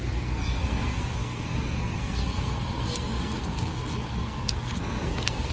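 Steady low rumble of outdoor street ambience with distant road traffic, with a few short high chirps and small sharp clicks over it.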